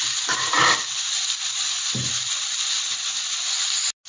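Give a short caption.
Chopped onions frying in hot oil in a nonstick kadai: a steady sizzle, with now and then a short tap or scrape as a slotted spatula stirs them.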